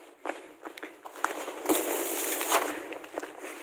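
Footsteps crunching through fresh snow: a run of short crunches about every half second, then a longer, louder stretch of crunching about one and a half seconds in.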